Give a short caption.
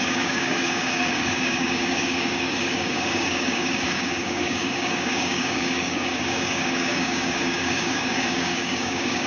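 Horizontal band sawmill cutting lengthwise through a neem log: the blade and its drive run in a steady drone with several held tones, under the hiss of the blade in the wood.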